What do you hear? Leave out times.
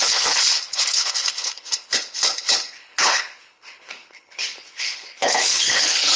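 Wet rinsed beans shaking and clinking in a metal colander.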